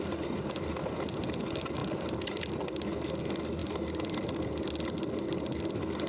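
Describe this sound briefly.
Mountain bike riding over a dirt track: a steady rolling rumble of tyres and the bike, with a few sharp clicks and knocks.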